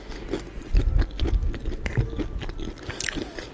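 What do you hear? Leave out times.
Close-miked ASMR eating: a person chewing and biting food held close to the microphone, with crunchy bites and wet mouth sounds and a few sharp clicks.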